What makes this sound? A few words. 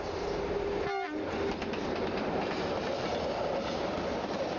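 freight train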